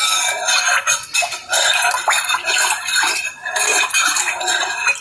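A utensil stirring a warm liquid gelatin mixture in a glass mixing bowl: faint, irregular clinks and scrapes against the glass.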